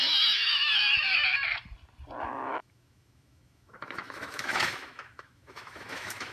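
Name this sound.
cry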